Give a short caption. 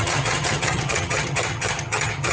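Bendix G15 typewriter under power: its electric motor hums steadily while the carriage creeps slowly along on a tab.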